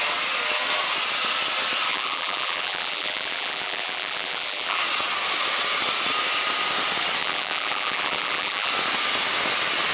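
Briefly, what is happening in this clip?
Pneumatic right-angle die grinder with a small abrasive disc running steadily against a steel rack frame: a continuous hissing whine of spinning disc and exhausting air.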